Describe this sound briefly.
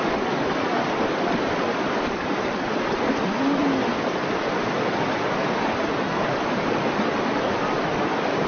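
Rushing floodwater.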